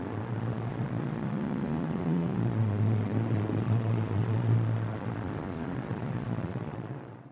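2014 Yamaha YZF-R6's inline-four engine running steadily through a GYTR carbon slip-on exhaust, its pitch dropping slightly about two seconds in as it settles. The sound fades out just before the end.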